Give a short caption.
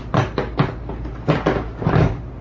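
Hand tools being set into and lifted out of the moulded slots of a hard plastic tool case.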